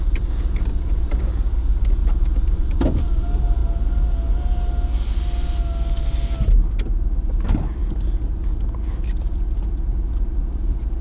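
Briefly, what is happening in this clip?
Car interior noise while driving: a steady low engine and road rumble inside the cabin.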